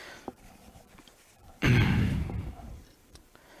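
A man's heavy sigh close to the microphone, about two seconds in, loud at first and trailing off over about a second. A faint click comes before it.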